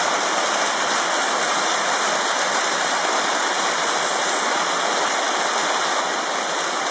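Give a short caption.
Mountain stream water rushing down a rocky cascade and small waterfall: a steady rush of water.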